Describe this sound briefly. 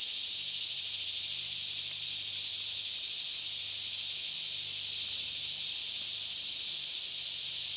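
A daytime chorus of many cicadas singing all around, a steady, unbroken high-pitched drone.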